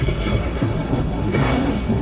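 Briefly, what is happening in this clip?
Passenger cars of a narrow-gauge amusement-park train rolling along the track: a steady low rumble with the clickety-clack of wheels over rail joints, and brief thin wheel squeals coming and going as the train rounds a curve.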